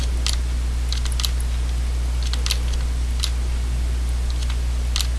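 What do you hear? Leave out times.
Sparse, irregular clicks from a computer mouse and keyboard, over a steady low hum.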